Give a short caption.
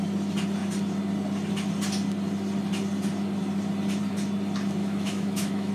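Hotpoint front-loading washing machine in its wash cycle, its drum turning a towel through soapy water: a steady motor hum with scattered light clicks.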